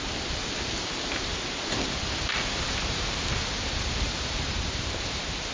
Padlocked Gate on Stormy Night
This is the sound of large wooden gates padlocked together with a chain, shifting about in the strong wind.
Dragged, Padlock, Weather, Wooden-gate